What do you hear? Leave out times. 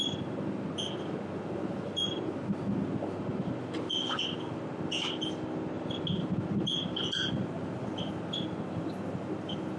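Writing on a board: a string of short, faint, irregular high-pitched squeaks from the writing tool, over a low steady room hum.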